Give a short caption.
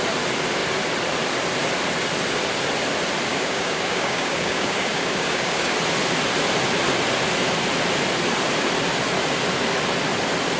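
Ocean surf breaking on a rocky shore, heard as a steady, even rush with no single wave standing out.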